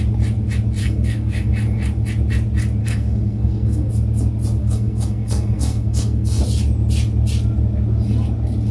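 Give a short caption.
Stainless steel safety razor scraping through lathered stubble.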